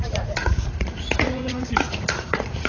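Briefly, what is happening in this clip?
Pickleball paddles striking a plastic ball and the ball bouncing on the hard court: sharp pocks at uneven intervals throughout.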